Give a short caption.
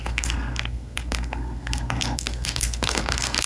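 Clear plastic bag of diamond-painting drills crinkling and rustling as it is handled and turned.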